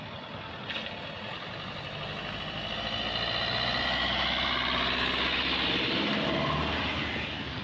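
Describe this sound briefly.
A car towing a small caravan drives past.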